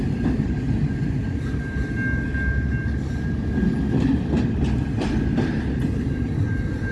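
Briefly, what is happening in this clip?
A long freight train rolls past at speed with a steady rumble, its wheels clicking over rail joints.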